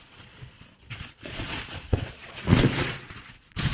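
Plastic bubble wrap crinkling and rustling in irregular bursts as a tool wrapped in it is handled and unwrapped.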